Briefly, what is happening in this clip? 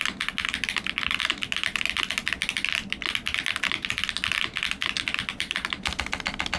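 Wuque Studio Promise87 tenkeyless mechanical keyboard, fitted with Ube Crinkle Cookie switches, an aluminium plate, supercritical plate foam and no case foam, being typed on fast: a dense, crisp run of keystrokes broken by a few short pauses.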